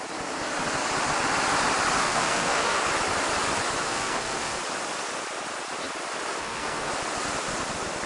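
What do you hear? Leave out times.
Heavy sea surf crashing and surging against the base of a rock cliff, with wind buffeting the microphone.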